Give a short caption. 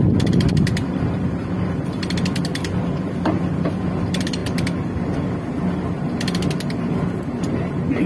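Ratchet chain binder being worked to tension a load chain.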